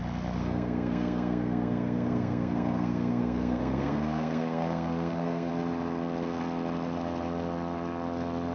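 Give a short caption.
Piper PA46-350P Malibu Mirage's turbocharged six-cylinder Lycoming piston engine and propeller running at taxi power.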